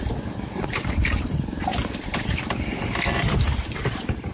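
Irregular knocks and thumps on the deck of a small fishing boat, with a heavier thud about three and a half seconds in.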